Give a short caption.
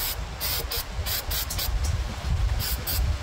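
Aerosol can of Rust-Oleum High Heat spray paint hissing in many short bursts, with a few longer ones, as black paint is sprayed onto a mower muffler. A low rumble runs underneath.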